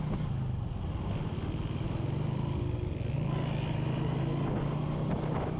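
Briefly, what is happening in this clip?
A small commuter motorcycle's single-cylinder engine running steadily at cruising speed, with wind rushing over the microphone.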